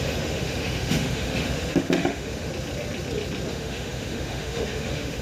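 Steady low machine running sound with an even pulse, with a brief cluster of sharp metallic clicks about one and a half seconds in as needle-nose pliers work a small retaining clip free from a hydraulic solenoid valve body.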